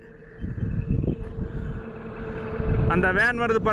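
A truck approaching along the road, its engine and tyre rumble growing steadily louder from about half a second in.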